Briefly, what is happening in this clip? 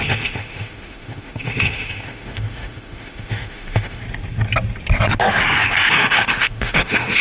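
Handling noise on a small fishing boat: irregular knocks, clatter and rustling from gear and hands on the deck.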